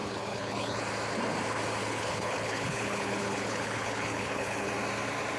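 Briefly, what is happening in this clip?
Diesel engine of a concrete boom pump truck running steadily during a pour.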